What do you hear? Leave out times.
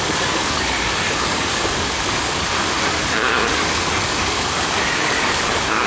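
Steady rushing outdoor background noise, even and hiss-like.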